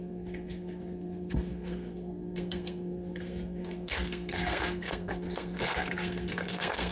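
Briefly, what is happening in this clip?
A foil-wrapped block of cream cheese being unwrapped, its foil crinkling and tearing in irregular bursts, with a few clicks and knocks. A steady low hum runs underneath.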